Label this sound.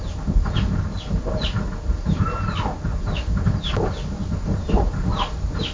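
bird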